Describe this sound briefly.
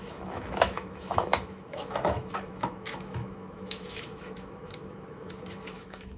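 Hands opening and handling a clear plastic supermarket sushi box.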